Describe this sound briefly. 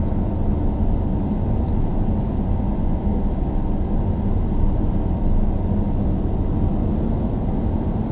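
Steady road noise of a car driving on a highway: a low, even rumble of tyres and engine that holds level throughout.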